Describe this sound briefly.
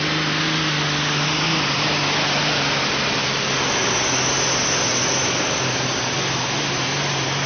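Super semi pulling truck's diesel engine running flat out under heavy load as it drags a weight-transfer sled.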